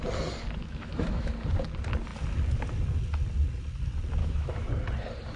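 Mountain bike riding down a dirt forest single-track: a steady low wind rumble on the microphone, with the tyres rolling over the dirt and the bike rattling and clicking over the bumps.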